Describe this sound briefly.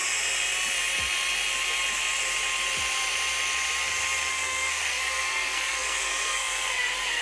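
Stihl MSA 140 C 36-volt cordless chainsaw spinning up at once and running with a steady whine as it cuts through a wooden railroad tie under light hand pressure.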